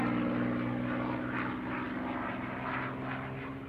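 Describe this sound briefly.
Supermarine Spitfire Mk XVI's Packard Merlin V12 engine running as the fighter flies overhead.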